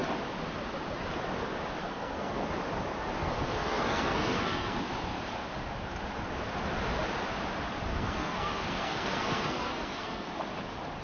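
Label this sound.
waves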